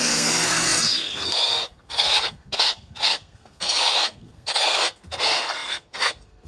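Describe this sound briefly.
String trimmer motor running.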